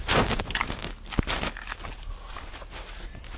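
Loose gravel crunching irregularly as a person moves about on it, with a few sharp knocks.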